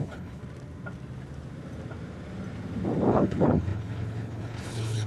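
Engine hum and road noise of a vehicle driving, heard from inside the cab, with two short louder surges a little past three seconds in.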